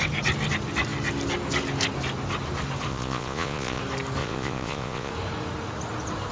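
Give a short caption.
A dog panting.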